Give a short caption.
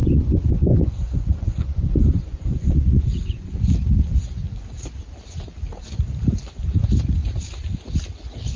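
Wind buffeting the microphone in irregular low rumbling gusts.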